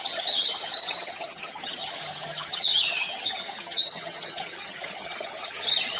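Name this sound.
birds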